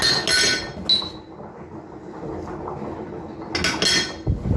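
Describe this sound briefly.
Small ceramic dish clinking against a ceramic mixing bowl as spices are tapped out.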